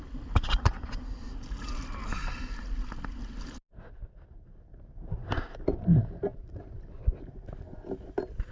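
Seawater sloshing and splashing around a swimmer at the surface, with a few sharp knocks. After an abrupt cut it gives way to muffled underwater sound, with scattered clicks, knocks and gurgling.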